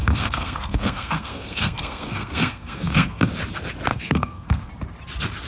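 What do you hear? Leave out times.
Close knocks, scrapes and low thumps against a phone's microphone as the phone lying face-up is bumped and rubbed, coming in irregular clusters.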